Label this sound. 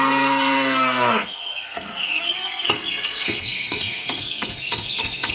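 cow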